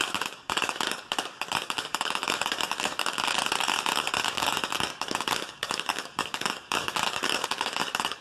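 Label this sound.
firework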